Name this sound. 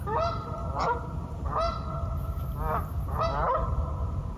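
goose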